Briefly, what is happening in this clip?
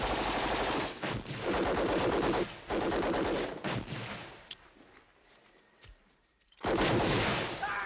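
Heavy automatic gunfire in long, dense bursts.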